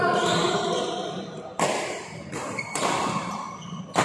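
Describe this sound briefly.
Badminton rackets striking a shuttlecock in a doubles rally.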